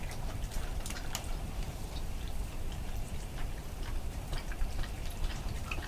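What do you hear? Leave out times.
Samoyed lapping water from the small cup of a squeeze travel water bottle: a run of quick, irregular wet laps and tongue clicks.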